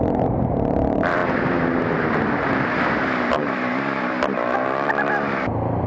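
Motorcycle engine running while riding over cobblestones, with rough road noise from the tyres. Past the middle the engine pitch drops and then rises again as the bike slows and pulls away.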